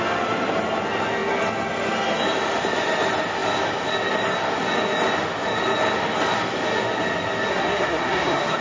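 A multi-jet lagoon fountain show: a steady rush of spraying water mixed with long, held tones from the show's loudspeakers, steady and loud throughout.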